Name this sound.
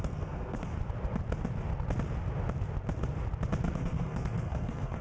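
fireworks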